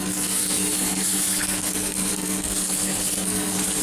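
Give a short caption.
A steady two-tone hum with hiss, under chewing and the rustle of a plastic food bag being handled.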